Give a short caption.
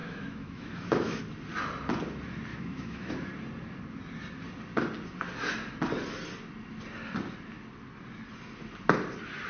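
A man breathing hard through a set of push-ups and burpees.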